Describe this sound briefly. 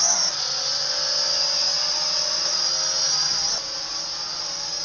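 Motors and propellers of a foldable 8807W mini quadcopter.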